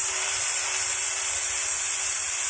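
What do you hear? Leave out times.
Angle grinder running and grinding the steel head of an axe, a steady high hiss with a constant whine.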